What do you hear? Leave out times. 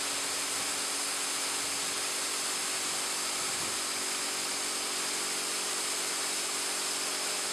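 AA4C AA-360RD touchless car wash machine spraying water at high pressure onto a car. The jets make a loud, steady hiss over a steady pump hum.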